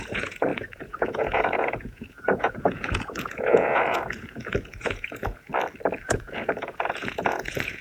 Canoeing on Loch Awe - Canoeing on Loch Awe
Alba / Scotland, United Kingdom, 7 May 2022